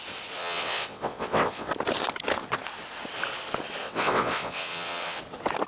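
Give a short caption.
Powdered zinc plating salt pouring from a plastic bag into a bucket of liquid, a soft steady hiss.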